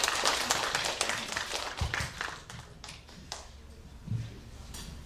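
Audience applause: dense clapping that thins out and fades over the first two or three seconds. It is followed by a few dull thumps as a live handheld microphone is handled and clipped into its stand.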